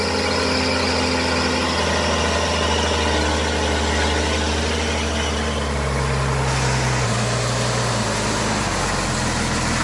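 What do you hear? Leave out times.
Heavy truck engine running continuously, its engine speed shifting up and down between steady levels several times.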